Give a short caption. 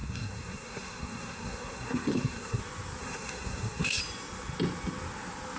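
Outdoor ambience with wind rumbling on the microphone and a faint steady insect drone, broken by a few light knocks and clatters of plastic toy containers and dishes being handled.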